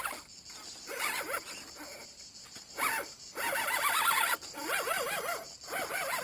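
Electric motor and gear whine of a 1/10 scale RC rock crawler, the pitch rising and falling in quick waves as the throttle is worked on a steep dirt climb. It drops away near the start and comes back in short spells before running on from about the middle.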